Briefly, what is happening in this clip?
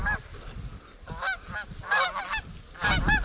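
A flock of geese honking overhead.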